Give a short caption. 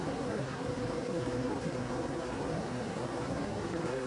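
A steady mechanical hum with one constant tone running through it.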